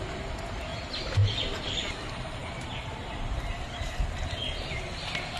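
Outdoor rural ambience with faint, scattered bird chirps and a single low thump about one and a half seconds in.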